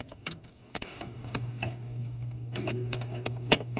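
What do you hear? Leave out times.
Light metallic clinks and taps as a steel mounting bracket and its small bolts are handled and started by hand over a plastic blend door actuator.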